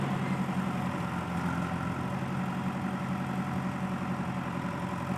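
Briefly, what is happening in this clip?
Diesel engines of a JCB 3DX backhoe loader and a Sonalika tractor running steadily while the backhoe digs earth and loads it into the tractor's trolley. A few brief knocks and scrapes from the digging break in now and then.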